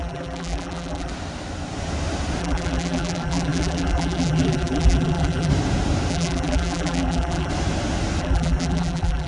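Flash-flood torrent of muddy water rushing down a rocky wadi: a steady rush of water that grows louder about two seconds in.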